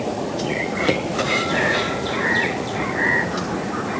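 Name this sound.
frying oil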